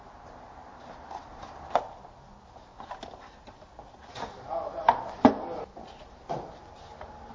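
Plastic engine cover on a BMW N46 four-cylinder engine being handled and pressed into place: a scatter of clicks and knocks, a few sharper ones near the middle.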